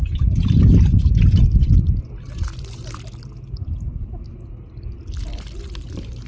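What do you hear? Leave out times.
Water poured in a thin stream from a metal teapot into an aluminium bowl, splashing and dripping.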